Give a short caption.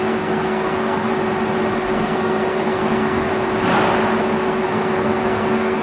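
Steady machine hum with two constant low tones over a broad hiss, like ventilation equipment running in a large hall.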